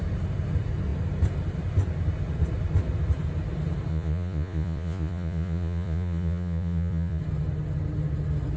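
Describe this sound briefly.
Steady low rumble inside a Boeing 737 MAX cockpit as the airliner rolls out on the runway after landing.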